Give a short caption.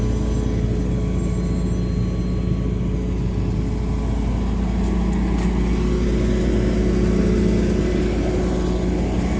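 Tow truck engine running steadily with a low drone while it pulls the car back over the concrete barrier.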